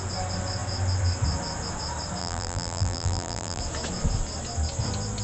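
A cricket chirping steadily, an even high-pitched pulse about five times a second, over a faint low hum.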